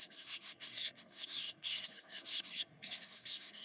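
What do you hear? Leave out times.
A brood of 18-day-old blue tit nestlings begging in the nest box.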